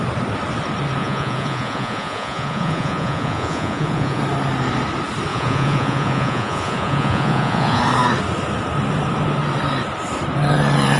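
A man's low, wordless voice sounding in short, even pulses about once a second, over a steady rushing hiss.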